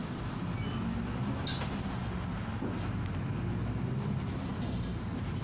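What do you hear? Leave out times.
City bus driving along, heard from inside the cabin: a steady low engine drone with road noise.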